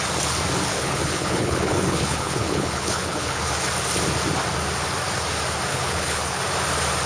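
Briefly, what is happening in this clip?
Wind buffeting the microphone over the steady drone of a motor cruiser's engine and water rushing past the hull.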